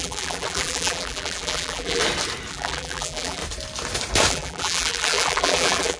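Glossy plastic packet crinkling as it is handled and opened, with a few sharper, louder crackles about halfway through.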